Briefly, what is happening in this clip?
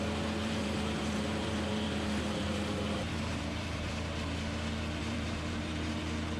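Engine of a Lebanon silage processor running steadily while it chops corn.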